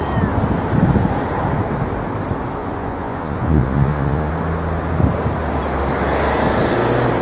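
A Class 377 Electrostar electric multiple-unit train approaching slowly. Its running hum and rumble are low and steady, with a few short high chirps above.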